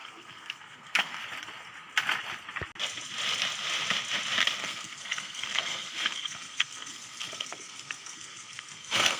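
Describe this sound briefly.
Steady rush of a shallow stream, with scattered sharp snaps and knocks of dry sticks being broken and stacked on rock.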